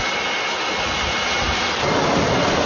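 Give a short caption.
Air blower forcing air through a perforated pipe into a brick charcoal forge: a steady rushing roar.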